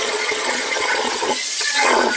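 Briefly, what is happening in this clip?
Electric angle grinder with a sanding disc, grinding the edge of a wooden flush door: a steady rough abrasive noise broken by a few short pauses.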